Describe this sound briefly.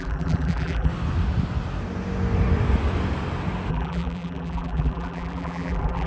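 Street traffic.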